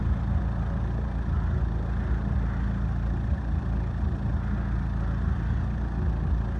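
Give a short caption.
A road vehicle's engine idling: a steady low rumble with no rise or fall.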